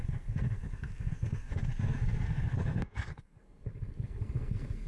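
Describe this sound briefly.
Heavy, uneven low rumbling of a body-worn camera microphone being jostled and rubbed.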